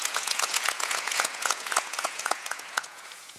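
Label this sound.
audience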